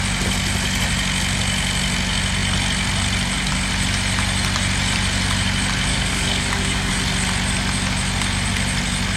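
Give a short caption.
A steady low hum under faint outdoor background noise.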